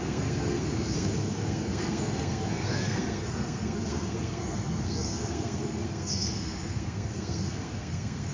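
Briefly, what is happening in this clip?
Outdoor ambience: a steady low rumble.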